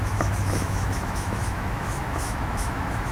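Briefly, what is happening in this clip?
Marker pen squeaking and scratching across a large paper sheet in short, irregular strokes as words are written.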